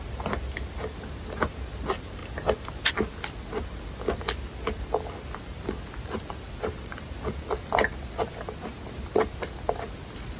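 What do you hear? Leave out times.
Close-miked mouth sounds of biting into and chewing slippery aloe vera gel.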